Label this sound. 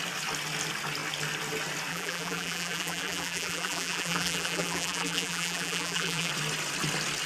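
bath tap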